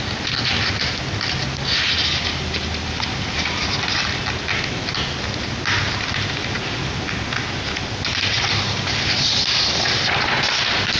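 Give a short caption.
Sheets of printer paper being handled and shifted between the hands.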